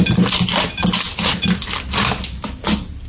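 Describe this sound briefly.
Fluffy toothpaste slime squeezed and kneaded by hand in a glass bowl: quick wet clicks and pops as trapped air squelches out.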